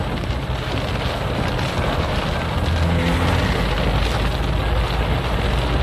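Steady rain on a moving car's roof and windscreen, heard from inside the cabin, over the low hum of the engine and tyres on the wet road.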